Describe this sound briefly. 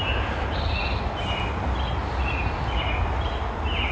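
Small birds chirping.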